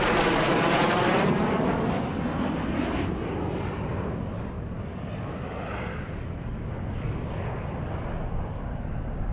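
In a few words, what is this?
jet aircraft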